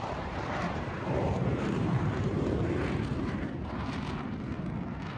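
Jet engine noise from Blue Angels F/A-18 Hornets: a loud, rushing noise that swells about a second in, then eases slightly toward the end.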